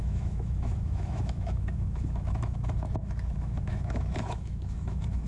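Fabric drone carrying bag being opened and its contents handled: scattered clicks and rustles of cloth and parts over a steady low hum.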